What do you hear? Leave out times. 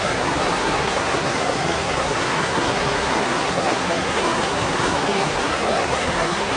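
Steady, unbroken rush of running water, as from a waterfall or fast stream, holding an even level with no changes or distinct splashes.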